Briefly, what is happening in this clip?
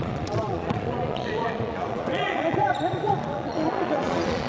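Indoor basketball game on a hardwood gym floor: a ball bouncing, sneakers squeaking in short sliding chirps, and players' voices calling out through the play.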